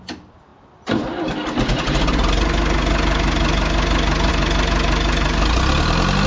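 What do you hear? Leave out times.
Scattered metal clanks and knocks.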